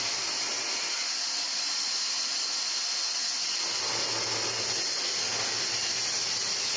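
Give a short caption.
Band saw running, its blade cutting a curved piece of hardwood, with a steady high hiss and a low hum.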